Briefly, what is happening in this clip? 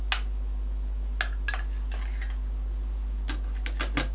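Toy pots, pans, lids and plastic play food being handled and set down: scattered light clicks and knocks of plastic and thin metal.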